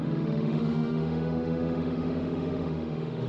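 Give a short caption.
Two Mahindra tractor diesel engines, a 585-DI and a 575, working hard against each other in a tug-of-war. The revs drop, climb and shift several times as the engines labour under the pull.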